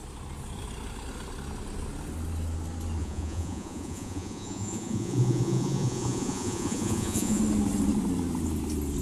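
Maserati GranTurismo S's 4.7-litre V8 running at low speed as the car drives slowly past. The engine note grows louder and a little higher about halfway through as the car comes close, then eases off slightly near the end.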